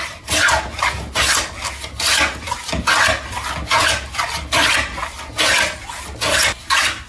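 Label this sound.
hand plane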